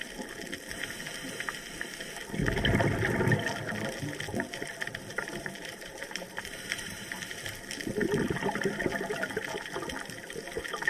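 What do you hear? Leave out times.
Underwater recording of a scuba diver's breathing.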